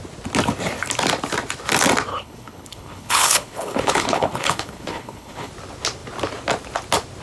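A plastic snack bag of Herr's Jalapeño Popper cheese curls crinkling as it is handled, in irregular rustling bursts, loudest about two and three and a half seconds in.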